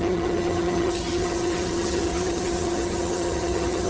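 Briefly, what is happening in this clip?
Vertical belt sander running steadily.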